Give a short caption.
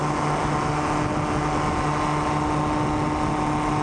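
Propeller engine of a small aircraft droning steadily in flight, heard from on board.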